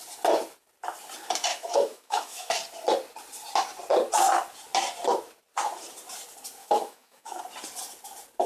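Paper cups being picked up and set down in quick succession on a wooden table as a cup pyramid is stacked one-handed: an irregular run of light taps, scuffs and papery rustles with short gaps between them.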